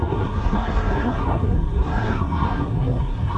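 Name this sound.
e-bike motor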